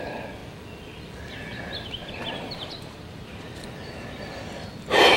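Outdoor ambience with faint bird chirps, then a sudden loud rushing burst about five seconds in that fades over a second.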